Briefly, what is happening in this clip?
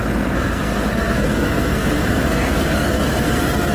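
An SUV fording a shallow river crossing on a submerged concrete slab: its engine running under a steady rush and splash of water, growing slightly louder as it approaches.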